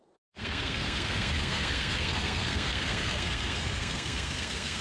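Small stream of water rushing and splashing down a smooth bedrock slab close by, a steady loud rush that starts abruptly about half a second in.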